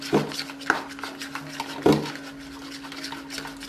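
A stirring stick scraping and tapping in a plastic bowl as white glue and powder paint are mixed, with two louder knocks about a third of a second and two seconds in.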